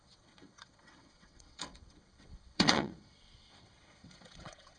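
Light knocks and one loud thump against a john boat's hull, a little under three seconds in, while a freshly caught largemouth bass is handled and lifted in the boat.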